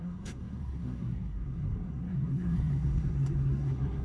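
Car engine and road noise heard from inside the cabin, a steady low hum that grows louder from about two seconds in as the car gathers speed. A single short click sounds about half a second in.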